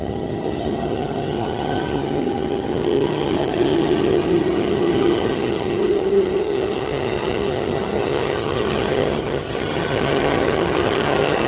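Another electric train on the neighbouring track, heard from inside a stopped train car: a motor whine rises slowly in pitch over rumbling wheel noise, swelling through the middle and easing off near the end.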